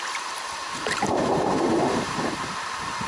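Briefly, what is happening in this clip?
Water gurgling around an inflatable packraft.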